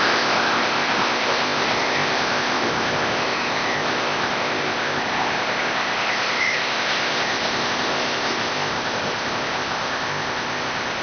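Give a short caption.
Baltic Sea surf breaking and washing up onto a sandy beach: a steady rushing wash of small waves that swells a little now and then.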